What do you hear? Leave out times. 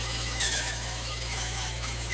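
Cordless angle grinder with a wire cup brush running steadily against steel weld beads, its motor whirring under the scratchy noise of the wires scrubbing the metal clean.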